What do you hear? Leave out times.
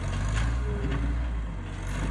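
Case 445CT compact track loader's diesel engine running steadily under work, with a whining tone that wavers up and down in pitch as the machine drives and pushes dirt.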